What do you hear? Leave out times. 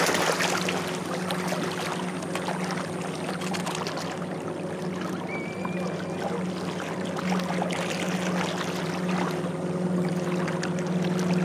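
A motorboat engine humming steadily over a constant wash of wind and water.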